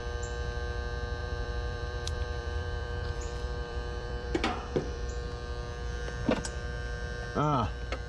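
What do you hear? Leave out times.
Air-conditioning condenser's contactor humming steadily, its coil energised while the compressor and fan stay off: the unit gets no line power because the disconnect has no fuses in it.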